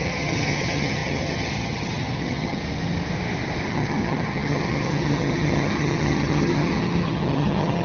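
Street traffic: a Nova Bus city bus pulling away from the stop and a car passing, giving a steady mix of diesel engine and tyre noise.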